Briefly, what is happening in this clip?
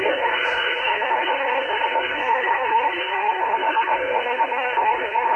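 Shortwave receiver audio from a RadioBerry software-defined radio: band hiss with a Morse code (CW) signal heard as a single-pitch beep keyed in dots and dashes.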